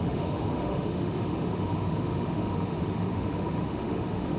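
Steady loud drone of a turboprop airliner's engines and propellers heard inside the cabin, with a thin steady high tone running over it, as the plane descends on approach to land.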